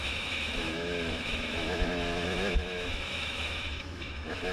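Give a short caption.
Off-road motorcycle engine revving in repeated pulls, its pitch climbing in each one before the throttle eases off, with wind rushing over the helmet-mounted microphone.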